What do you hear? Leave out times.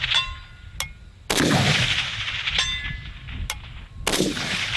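WBP Fox AK-pattern rifle in 7.62x39 firing Wolf 124gr 8M3 hollow-point rounds slow and aimed.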